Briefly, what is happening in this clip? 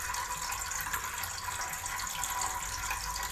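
A thin, steady stream of the clear watery layer from separated coconut milk running out of a hole in the bottom of a plastic bag into a metal pot. The water is being drained off first so that only the thick coconut milk stays in the bag.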